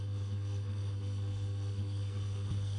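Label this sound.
lathe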